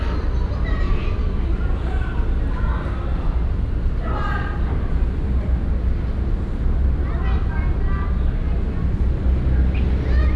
大庄國小, Xiangshan Dist., Hsinchu City - Next to the Primary School
Next to Primary School, The sound of birds, Binaural recordings, Sony PCM D100+ Soundman OKM II